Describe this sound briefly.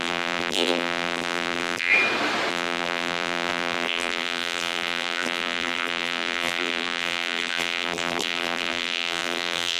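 Hot carbon-steel wok on a gas wok burner, with the burner's steady rush throughout.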